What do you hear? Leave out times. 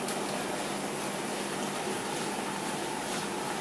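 Steady bubbling and hum of an aquarium's air pump and sponge filter, air rising through the water.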